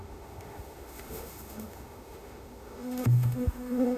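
A honeybee colony buzzing in a steady hum as its hive is opened. A single loud knock comes about three seconds in.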